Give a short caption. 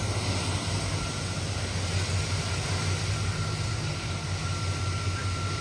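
Four turbofan engines of a Boeing 747-400F freighter running at taxi power as it rolls away, a steady low rumble and hiss with a thin high whine held throughout.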